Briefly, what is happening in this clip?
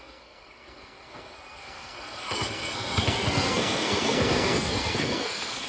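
Electric multiple-unit train passing close by.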